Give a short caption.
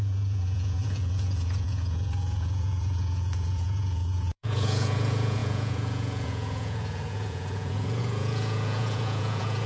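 Side-by-side utility vehicle's engine running under way, a steady low drone that rises and falls in pitch with the throttle.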